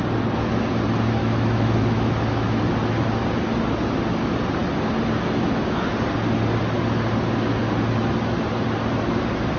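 Steady hum and air noise of a stopped Yokohama Municipal Subway 3000S train idling at the platform with its onboard equipment running. A low hum fades about four seconds in and comes back about two seconds later.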